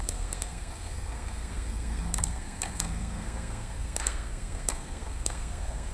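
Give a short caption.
Sparse clicking from a computer mouse and keyboard: about a dozen irregular clicks, some in quick pairs, over a low steady hum.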